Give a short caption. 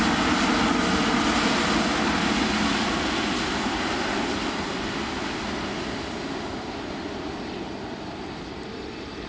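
Airbus A320-family jet airliner's engines during its landing roll on the runway.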